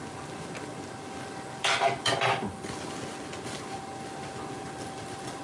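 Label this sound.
jar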